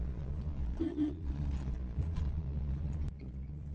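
Car cabin noise while driving: a steady low road and engine rumble. A click and a slight drop in level come about three seconds in.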